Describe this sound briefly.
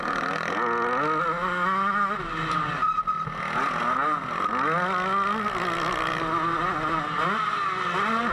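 KTM 150 SX single-cylinder two-stroke motocross engine racing, its revs climbing and dropping over and over through gear changes and corners, heard from on board the bike.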